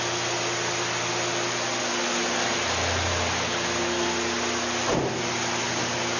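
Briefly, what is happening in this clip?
Large wall-mounted direct-drive exhaust fan running steadily: a constant rush of air over a steady electric motor hum.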